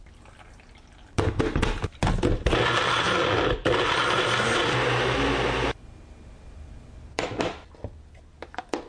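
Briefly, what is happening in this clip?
Frozen fruit clatters into a plastic NutriBullet cup.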